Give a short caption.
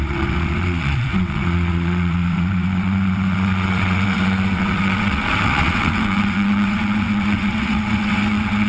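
Onboard sound of a Legend race car's Yamaha four-cylinder motorcycle engine running hard at racing revs, heard with wind and road noise on the car-mounted camera.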